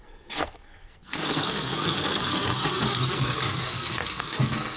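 A single knock about half a second in, then from just over a second in, water gushing steadily from the valve of a caged water tote through a funnel into a plastic container.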